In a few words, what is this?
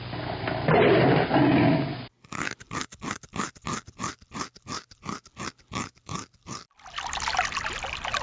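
tiger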